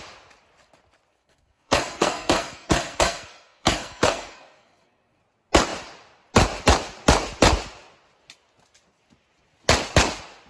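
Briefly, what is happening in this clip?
Handgun fired rapidly at targets: quick groups of two to six sharp shots.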